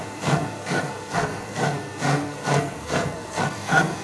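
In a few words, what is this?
milling machine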